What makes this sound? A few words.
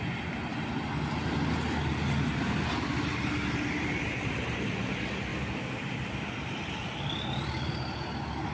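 traffic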